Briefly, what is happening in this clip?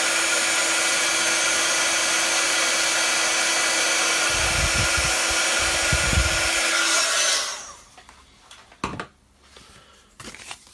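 Embossing heat tool blowing hot air steadily with a low hum, melting white embossing powder on cardstock as it is heated from the back of the card.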